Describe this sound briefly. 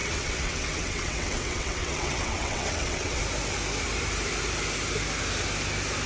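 Steady mechanical hum with an even hiss over it, holding at one level throughout.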